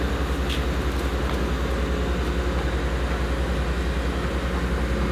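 Excavator's diesel engine running steadily, a deep pulsing rumble. There are a couple of light clinks about half a second in.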